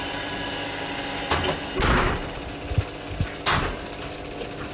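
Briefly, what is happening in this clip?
Several sharp knocks and bangs over a steady background hum.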